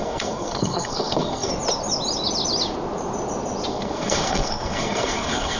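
Steady low rushing of water and air around a kayak on open water, with a few short clicks and knocks. A small bird sings a quick run of falling high chirps over the first half.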